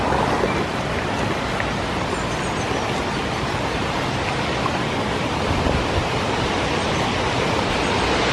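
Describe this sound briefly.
Steady outdoor background noise, a hiss like wind on the microphone, with a few faint soft ticks and rustles as goats nuzzle close.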